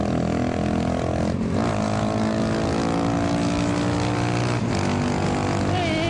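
Honda Grom (MSX125) single-cylinder four-stroke engine pulling hard under acceleration, its pitch climbing, with two brief breaks where gears are changed about one and a half and five seconds in.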